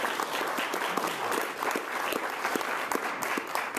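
Audience applauding, many people clapping at once; the clapping dies away near the end.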